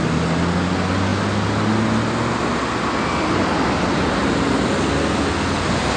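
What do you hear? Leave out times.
Road traffic at a roundabout: a steady wash of tyre and engine noise.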